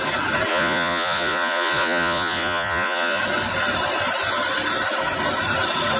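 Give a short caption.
Electric rotary carving spindle in a stone workshop running steadily, making an even, unbroken noise.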